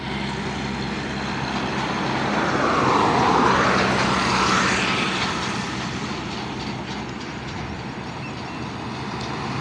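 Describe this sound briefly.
Heavy trucks driving past on a highway, engine hum and tyre noise swelling and fading as each goes by.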